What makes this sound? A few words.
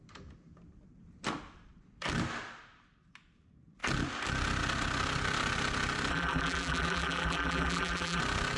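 impact wrench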